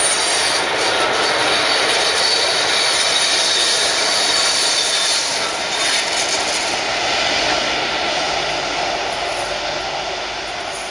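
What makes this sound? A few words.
steam train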